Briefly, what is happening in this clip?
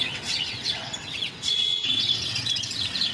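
Many small caged birds chirping at once, a dense, continuous high-pitched chatter.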